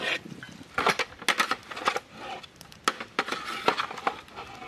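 A metal spatula scraping and clinking against a large aluminium pot in irregular strokes, turning wet chunks of katla fish to coat them with turmeric and salt.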